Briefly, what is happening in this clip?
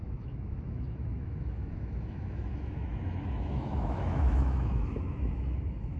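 Embraer 175 regional jet on final approach to land, its engines a steady low rumble that grows slowly louder.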